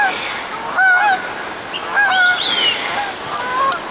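Geese honking repeatedly, a few calls in each group, with the groups coming about a second apart.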